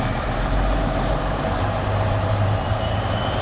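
A steady low engine hum, like a vehicle idling, with a faint steady whine over it.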